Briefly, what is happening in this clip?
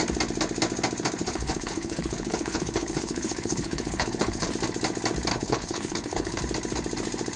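Mechanical forging power hammer running with a steady hum from its motor and flywheel.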